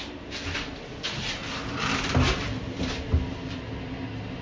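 Shower-room door being opened: a run of short rattling swishes, then two dull thumps about a second apart, over a steady low hum.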